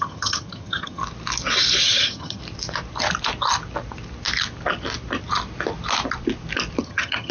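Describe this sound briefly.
Crispy fried chicken wings being bitten and chewed: many sharp crunches of the fried batter, with chewing between bites.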